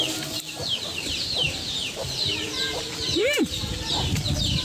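Chickens in a yard: a steady scatter of short, high, falling peeps with clucking, and one louder rising-then-falling call about three and a half seconds in. A low rumble of wind or handling near the end.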